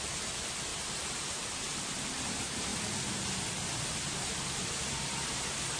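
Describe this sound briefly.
Heavy rain falling steadily.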